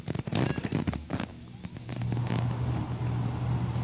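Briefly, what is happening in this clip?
Dell Latitude D630 laptop powering on.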